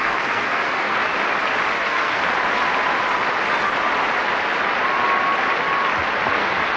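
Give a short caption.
Large theatre audience applauding steadily, a dense, sustained clapping, with a few brief calls rising above it now and then.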